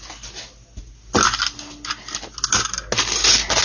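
Small craft supplies being handled and picked up: light clicks and rustling, with a sharper rustle about one and a half seconds in and a cluster of them near the end.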